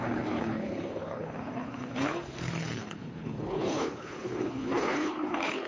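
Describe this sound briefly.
Car engines revving and accelerating hard past, one after another, rising and falling in pitch. The sound cuts abruptly several times.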